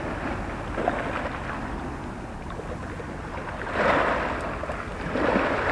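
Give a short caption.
Small waves washing onto a beach of rounded cobbles: a steady hiss with fine crackling of water running among the stones.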